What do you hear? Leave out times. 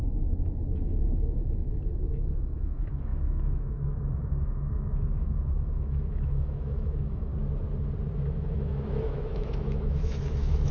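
A motor vehicle's engine running with a low, steady rumble.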